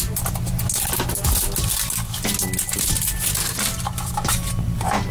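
Hands handling and opening a plastic Mashems blind capsule: a steady run of small plastic clicks, taps and crinkles as the capsule is turned over and worked open.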